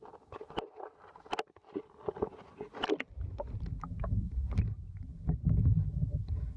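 Water splashing and knocking on an action camera's housing as it is dipped over the side of a kayak, then, about three seconds in, the muffled low rumble and thuds of water heard through the camera's microphone underwater.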